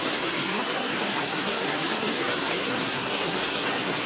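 Steady, even rushing of water from a torrential downpour over a flooded street, with no breaks or sudden sounds.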